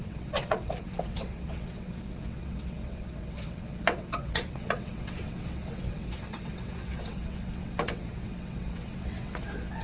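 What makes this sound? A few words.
wrench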